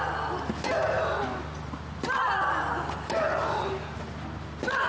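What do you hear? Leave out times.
Tennis rally on grass.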